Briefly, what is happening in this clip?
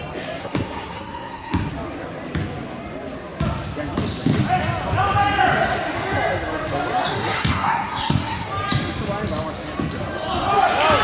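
A basketball being dribbled on a hardwood gym floor, with irregular sharp bounces, under the voices of players and spectators.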